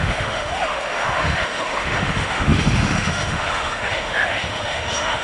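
A mangrove colony of egrets and other waterbirds calling: many short, overlapping guttural croaks and chatter. An uneven low rumble runs underneath and is loudest about two and a half seconds in.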